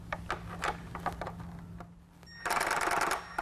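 Cordless power driver with a socket loosening a 10 mm nut, rattling in two short rapid bursts about two and a half seconds in and near the end; light clicks of the socket and parts being handled before that.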